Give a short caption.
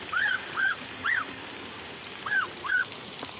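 Domestic geese honking.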